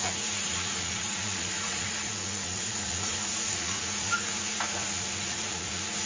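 A spatula stirring cluster beans and potato pieces in a metal kadhai: faint frying sizzle over a steady low hum, with a few scrapes of the spatula against the pan about four and a half seconds in and twice near the end.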